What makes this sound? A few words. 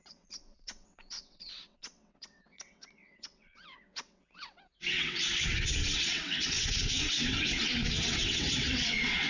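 budgerigar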